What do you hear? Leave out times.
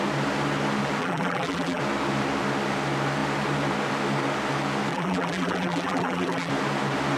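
Large metal-caged Mastercraft fan running steadily: an even rush of air over a constant low hum from the motor and blades.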